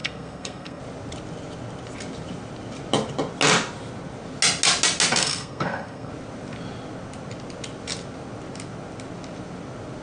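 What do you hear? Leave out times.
Scattered clicks, taps and clatter of small plastic parts and a screwdriver being handled while assembling a PO-80 Record Factory turntable kit.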